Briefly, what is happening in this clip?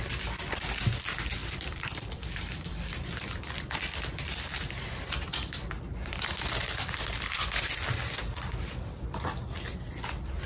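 Hands handling paper cards and plastic packaging: irregular rustling and crinkling.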